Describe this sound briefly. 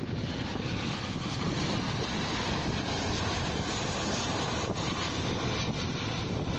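Boeing 737-800 jet with CFM56-7B turbofan engines flying low on final approach with its landing gear down. The engine noise is loud and steady as it passes close by.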